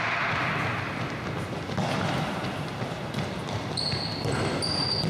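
A futsal ball being kicked and bouncing on a sports hall floor: a sharp knock about two seconds in and several more near the end, with short high squeaks of trainers on the court near the end.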